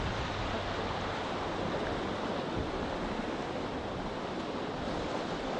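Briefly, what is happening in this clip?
River whitewater rushing and breaking around a canoe, a steady wash of churning water.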